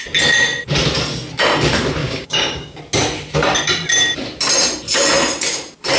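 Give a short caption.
Dishes, glasses and cutlery clinking and knocking as they are stacked into a dishwasher's wire racks.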